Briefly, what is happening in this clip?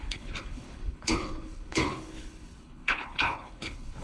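Half-inch torque wrench ratcheting as the lower ball joint nut is tightened to 103 ft-lbs: sharp clicks and short ratchet strokes at irregular intervals.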